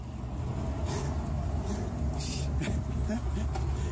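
Steady low outdoor rumble picked up by a handheld camera's microphone, with a few short hissy rustles, the loudest about two and a half seconds in.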